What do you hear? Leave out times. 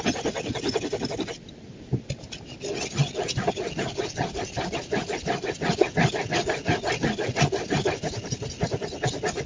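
A steel knife blade grinding across a water whetstone in a Hapstone T1 angle-guided sharpener, in rapid back-and-forth scraping strokes.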